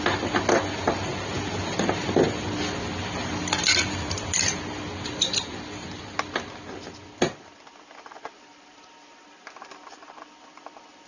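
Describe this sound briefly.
Scattered plastic clicks and knocks from hands working on the back of a Seat Leon door trim panel and its wiring connectors.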